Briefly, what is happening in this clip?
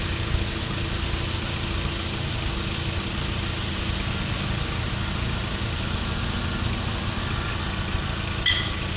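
A vehicle engine running steadily near idle, its pitch rising slightly a couple of times.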